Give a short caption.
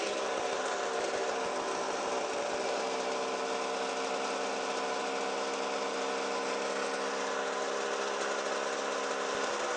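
Snowmobile engine running steadily on a stand with no coolant cooler fitted, its coolant loop simply looped back on itself and filled with waterless coolant while it is run up to high temperature.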